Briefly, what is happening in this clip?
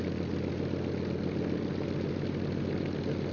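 Supermarine Spitfire Mk.XVIIIe's Rolls-Royce Griffon V12 running steadily at low power as the fighter taxis, its five-blade propeller turning.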